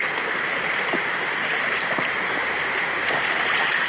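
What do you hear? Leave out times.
Shallow stream running over stones, with a collie's paws splashing as it steps into the water and wades through it.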